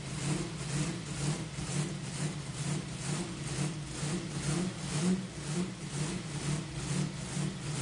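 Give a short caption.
1965 TVR Griffith racecar's Ford V8 running at a steady idle just after starting, heard close to its open carburettor intake, with a regular pulsing beat.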